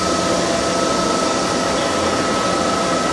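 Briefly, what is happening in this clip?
BTF II spiral duct forming machine running steadily as it rolls sheet-metal strip into spiral duct, a constant whine over an even mechanical noise.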